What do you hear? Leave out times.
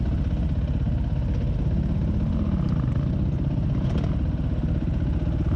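Dirt bike engine running close under the rider, its pitch rising and falling over and over as the throttle is worked on a rough trail.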